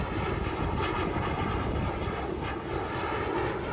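Fighter jet flying past, its jet engines a loud, steady rush with a crackling edge.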